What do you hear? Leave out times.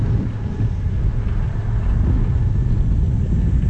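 Wind rumbling over the microphone of a cyclist's point-of-view camera while riding: a dense, steady low rumble.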